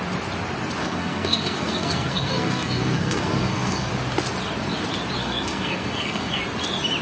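Small birds chirping in two quick runs of short high notes over a steady low engine hum.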